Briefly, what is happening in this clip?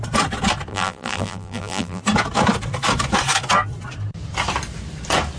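Irregular clinks, knocks and scrapes of hand tools and loose metal parts being handled in a truck's engine bay while bolts are undone.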